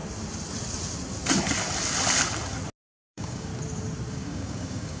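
Steady outdoor background noise with a louder noisy burst lasting about a second, then a half-second dropout to dead silence at an edit before the same background noise returns.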